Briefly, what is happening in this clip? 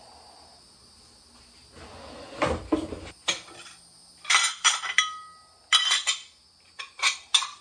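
Dishes and glassware being handled and set down: a string of separate clinks and knocks, some ringing briefly.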